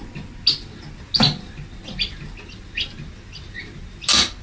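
19th-century French singing bird automaton giving about five short, separate chirps, the last and loudest near the end.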